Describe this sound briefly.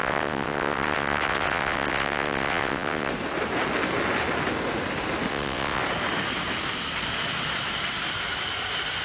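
Rubber-tyred Alstom NS-16 metro train moving off and running, heard from inside the car.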